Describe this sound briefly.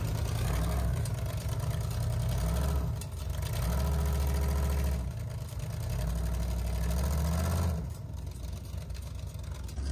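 Rat rod's carbureted gasoline engine, twin carburettors and an open exhaust stack, revving loudly in surges as the car drives down the trailer ramps.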